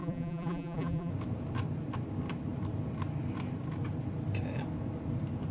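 Small, irregular clicks of a screwdriver working the bottom-panel screws out of a laptop, about one or two a second, over a steady low hum.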